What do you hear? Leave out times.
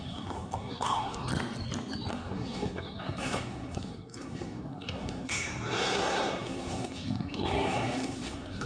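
Close-miked eating sounds of a man eating pork and rice with his hand: chewing and wet mouth clicks.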